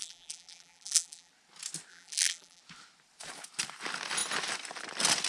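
Tent poles clicking and tapping as they are folded, with one sharp knock about half a second in. About three seconds in, a loud, dense rustling of the tent fabric and its bag begins as they are stuffed away.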